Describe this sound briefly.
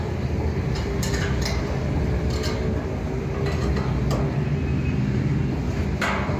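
Light metal clinks and taps as the support rods and feed holder of a 4-foot satellite dish are fitted together by hand, over a steady low background noise.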